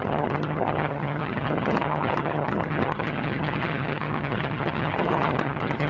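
Steady wind buffeting on the microphone of a moving vehicle, with road noise underneath.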